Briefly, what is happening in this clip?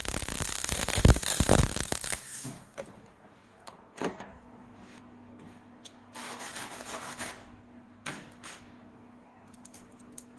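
ESAB MIG welder welding a replacement quarter panel onto a car body.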